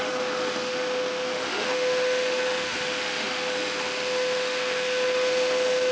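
Steady running of an electric motor appliance: an even whirring hiss with a constant mid-pitched hum.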